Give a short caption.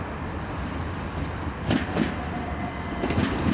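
Southern Class 377 Electrostar electric multiple unit, two units coupled, arriving into the platform.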